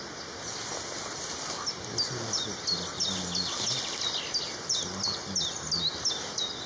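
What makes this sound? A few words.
bird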